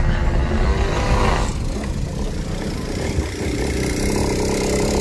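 Low vehicle rumble, with a rising sweep that cuts off abruptly about two seconds in. Then a small two-stroke motorized-bicycle engine runs steadily with a quick, even putter.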